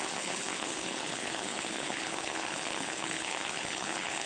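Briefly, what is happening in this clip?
High-voltage spark arcs from a homemade 20-stage Cockcroft-Walton multiplier fed by a ZVS flyback driver, crackling and buzzing loudly and without a break.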